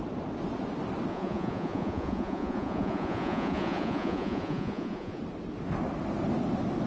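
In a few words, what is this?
ocean waves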